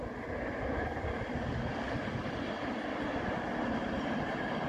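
CP Rail Brandt road-rail truck running on the track: a steady rumble of its engine and wheels on the rails.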